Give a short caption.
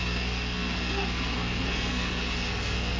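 A steady low mechanical hum over an even hiss, with no change in level.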